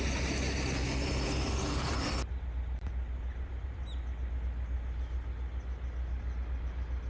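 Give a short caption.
Steady low rumble of a moving road vehicle.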